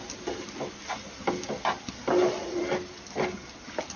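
Wooden spatula scraping and stirring in a nonstick frying pan, mixing grated paneer into a cooked onion-tomato masala, in quick, irregular strokes about three a second.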